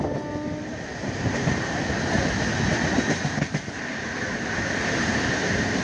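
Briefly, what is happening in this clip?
Passenger train coaches running at speed on the rails: a steady loud rumble of wheels on track, with rushing air.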